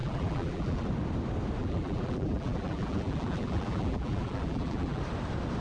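Steady low rumble of a car driving: tyre and road noise mixed with wind rushing over the microphone.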